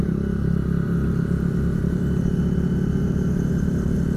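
Two single-cylinder four-stroke Honda motorcycle engines running together at low, steady revs: a Fan 160 fitted with a KS Performance cam and KS exhaust, and a Titan 150 with a 4 mm kit and Jet cam. The note holds steady with no revving.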